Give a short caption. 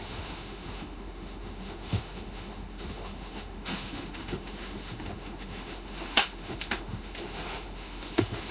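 Cardboard box and packing being handled: scattered rustling, scraping and light knocks.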